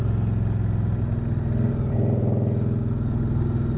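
Indian Scout Bobber's V-twin engine and exhaust running steadily while cruising, heard from the rider's seat, opening up slightly about two seconds in.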